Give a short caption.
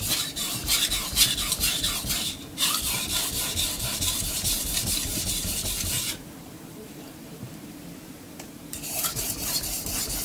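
Carbon-steel (aogami) knife blade being stroked back and forth on a wet King 1000 grit whetstone, a rhythmic gritty rasping, setting up the edge on a dulled blade.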